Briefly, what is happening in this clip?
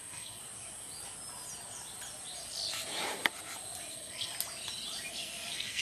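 Birds calling outdoors.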